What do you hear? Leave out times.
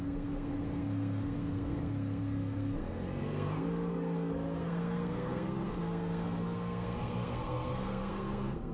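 Turbocharged 4.6-litre two-valve V8 of a New Edge Mustang GT, heard from inside the cabin, running at low speed after a drag pass.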